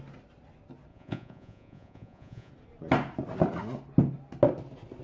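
Cardboard watch box being handled and opened: the inner box is slid out of its outer sleeve. There is a single click about a second in, then a burst of knocks and scraping about two and a half seconds in.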